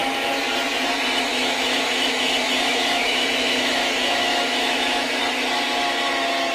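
Electric meat grinder running loud and steady, a motor whine with several held tones, as seasoned cubes of pork neck and belly are fed through it. It eases off slightly near the end.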